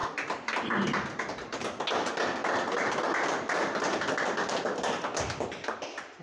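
A small group of people clapping their hands in applause, dying away about six seconds in.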